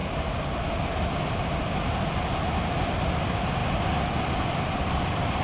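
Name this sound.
car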